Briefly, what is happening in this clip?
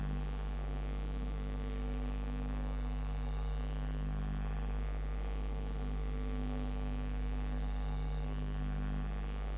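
Steady electrical mains hum: a low buzz with a stack of overtones and a faint hiss, unchanging, with no other sound.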